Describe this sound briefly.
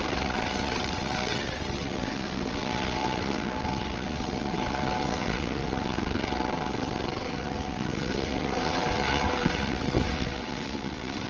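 US Coast Guard MH-65 Dolphin helicopters running on the ramp: a loud, steady whine from their twin turboshaft engines and rotors over a dense rumble, with the pitched tones fading in and out as the helicopters move.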